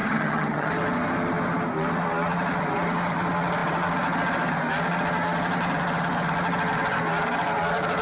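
A vehicle engine running at a nearly steady speed, giving a loud, constant drone with only small shifts in pitch.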